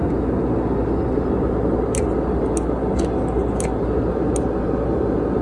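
Steady low hum with faint, sharp clicks about every second, from a handheld infrared thermometer being handled and aimed.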